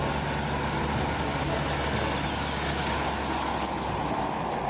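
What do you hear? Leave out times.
A truck engine running steadily: a low drone under a dense wash of noise.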